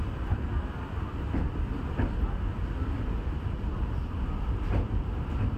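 Passenger train running slowly across a river bridge, heard from a carriage window: a steady low rumble and noise, with a few faint clicks from the wheels and track.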